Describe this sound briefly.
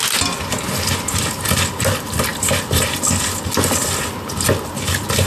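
Hands squeezing and tossing chopped cabbage in a stainless steel bowl, with wet rustling and knocks against the metal. This gives way to sparse small clicks as a small can is handled and emptied into the bowl.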